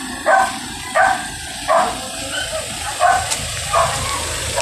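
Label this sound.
dog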